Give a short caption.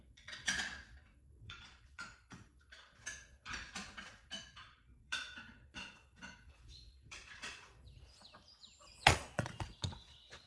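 Chopping.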